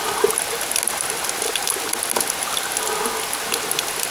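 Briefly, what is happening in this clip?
Underwater ambience picked up by a camera: irregular sharp clicks and crackles, some in quick clusters, over a steady hiss and a thin, steady high tone.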